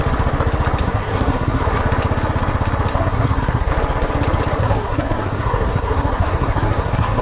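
Royal Enfield Classic 350's single-cylinder engine running steadily under way, its firing pulses giving an even beat with no revving up or down.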